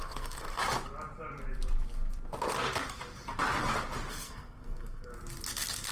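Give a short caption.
A hockey card blaster box and its packs being opened by hand: bursts of crinkling and tearing packaging.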